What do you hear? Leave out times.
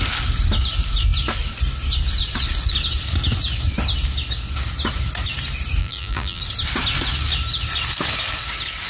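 Outdoor ambience of small birds: many short high chirps.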